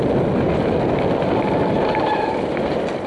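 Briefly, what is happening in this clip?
Mountain bike riding a dirt singletrack: the tyres rolling and crunching over the dirt, with the bike rattling. A continuous rushing noise that swells and eases with the terrain.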